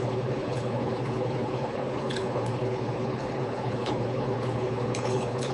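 A metal fork clicking and scraping now and then against a glass serving dish while food is eaten, with soft chewing, over a steady low hum.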